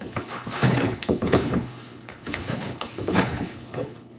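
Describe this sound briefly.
A child eating rice: a metal spoon clicking and scraping against the bowl.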